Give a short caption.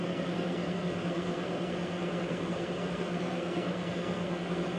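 Steady machine hum over an even rush of air, like a fan running; it holds unchanged throughout.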